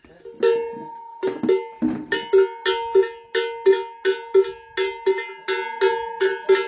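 Large chocalho, a Brazilian cattle bell, shaken by hand so its clapper clanks against the bell. A few uneven strokes at first, then a steady rhythm of about three ringing clanks a second.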